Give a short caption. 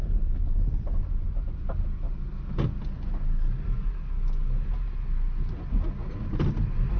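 Car engine and road noise heard from inside the vehicle while driving slowly, a steady low rumble.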